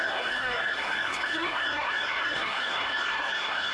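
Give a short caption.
Emergency-vehicle siren on a fast yelp.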